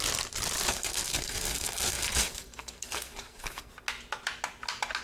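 Clear plastic bag crinkling as hands pull a device out of it. The crinkling is dense for the first two seconds or so, then thins to scattered crackles and light clicks.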